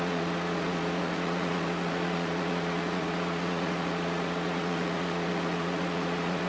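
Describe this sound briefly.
Steady electrical mains hum: a low tone with a stack of higher overtones over a faint hiss, unchanging throughout.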